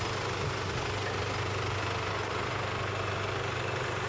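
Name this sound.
vehicle engine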